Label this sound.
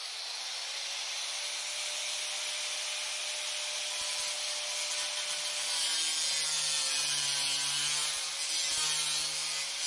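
angle grinder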